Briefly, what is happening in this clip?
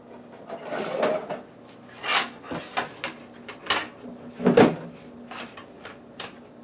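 Kitchen handling clatter: a metal wire mesh rack and a plate knocking on the countertop as salmon fillets are moved about, in a dozen or so separate clicks and knocks.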